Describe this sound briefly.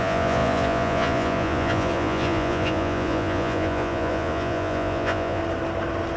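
Farm tractor engine running steadily under load while pulling a disc harrow through the soil, with scattered clicks and knocks from the discs working the ground.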